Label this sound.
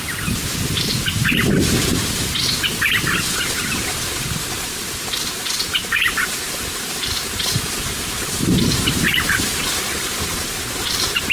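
songbird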